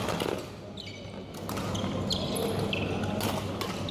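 Badminton rallies on an indoor court: sharp racket strikes on the shuttlecock at irregular moments and short high squeaks of shoes on the court floor, echoing in a large hall over a steady low hum.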